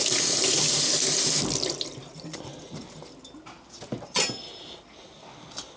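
Kitchen tap running into the sink over broccoli being washed, shutting off about one and a half seconds in. After that come a few faint knocks, the sharpest about four seconds in.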